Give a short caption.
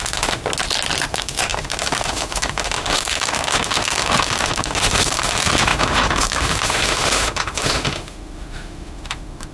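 Clear plastic bag around a graphics card crinkling and crackling as the card is worked out of it.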